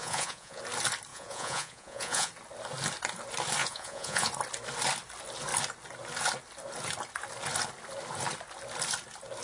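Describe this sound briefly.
Brastemp Ative! 11 kg top-load washing machine agitating a load in soapy water with the lid open.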